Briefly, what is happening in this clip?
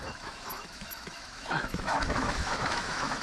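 Mountain bike riding down a dirt singletrack: knobby tyres rolling and skidding over dirt, leaf litter and roots.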